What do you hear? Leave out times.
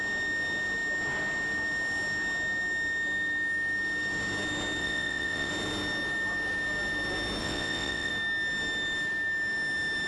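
Medium-frequency induction heating furnace running: a loud, steady, high-pitched whine that drifts slightly lower in pitch, with faint knocks now and then.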